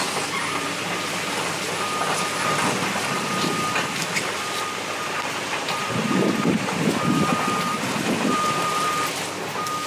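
Heavy construction machinery engines running with a backup alarm beeping over them, one steady-pitched beep roughly every second. The engine noise swells louder and rougher for about two seconds near the middle.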